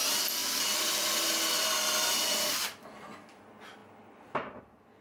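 Cordless drill-driver running steadily with a motor whine, driving into a pine cabinet door, then stopping abruptly about two and a half seconds in. About a second and a half later comes a single sharp knock.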